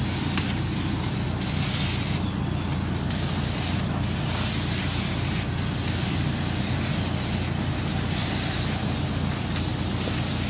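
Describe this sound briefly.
Hand-held spray gun hissing as it sprays a fruit-nourishing solution onto grape bunches, the hiss breaking off briefly several times, over a steady low motor hum.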